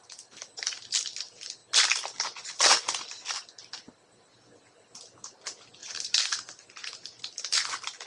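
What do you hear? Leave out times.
Crinkling and tearing of 2014 Topps Strata football card pack wrappers as packs are opened by hand, with cards rustling, in irregular bursts separated by short quiet gaps.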